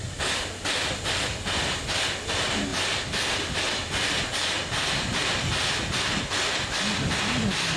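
JNR Class C11 steam tank locomotive C11 325 starting away with a train, its exhaust chuffing in an even beat of about three a second, with steam hissing from the cylinders.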